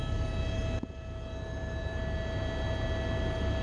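Small aircraft's engine running steadily, heard from inside the cabin: a loud low rumble with steady tones above it. About a second in there is a click, and the level dips briefly before building back.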